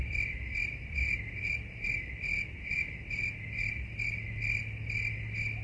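A cricket chirping steadily at an even pitch, a little over two chirps a second.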